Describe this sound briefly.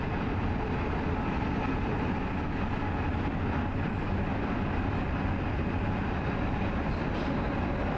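R143 subway car running at speed through a tunnel: a steady, loud rumble of wheels on rail with a faint steady hum and a few faint clicks.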